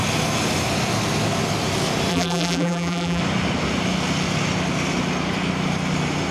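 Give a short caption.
Motor vehicle engine and road noise.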